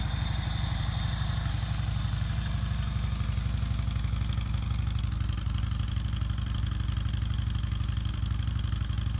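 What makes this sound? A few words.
motorcycle engine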